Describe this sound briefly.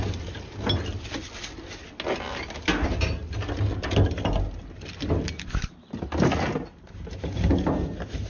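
Handling noise of salvaged tableware and packaging: metal cutlery clinking against a tray, and cardboard boxes and plastic wrap rustling and scraping, with frequent irregular knocks and clatters.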